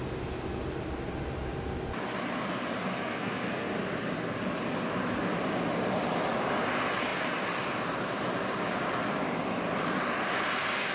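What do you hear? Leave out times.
A turbofan airliner engine runs on the ground.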